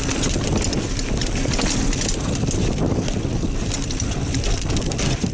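Wind buffeting a GoPro Hero 5 action camera's microphone as a Kona Honzo ST hardtail mountain bike rides singletrack, under a steady low rumble. Frequent quick clicks and rattles come from the tyres on rough dirt and the bike's frame and drivetrain.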